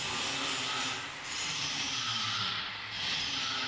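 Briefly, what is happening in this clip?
Power tool working on material.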